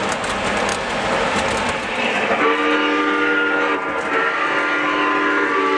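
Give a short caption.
O scale three-rail model passenger train, Golden Gate Depot Southern Pacific Daylight cars, rolling past close by with steady running noise and quick clicking of wheels over the track.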